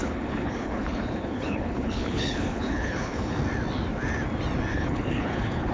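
A flock of gulls and other waterbirds calling, many short harsh cries two or three a second, over the steady low rumble of a distant LNER K4 steam locomotive and its train.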